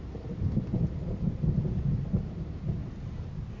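Wind and rain outdoors: an uneven low rumble of wind buffeting the microphone over a faint hiss of rain.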